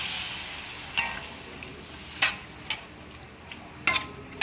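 Loach pieces sizzling in a metal wok as coconut milk is poured in; the loud sizzle dies down over the first couple of seconds. Then a metal spatula stirs the pan, scraping and clinking sharply against the wok about five times.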